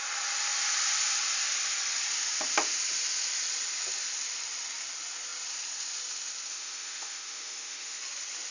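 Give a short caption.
Buckwheat crepe batter hits a hot frying pan and sizzles.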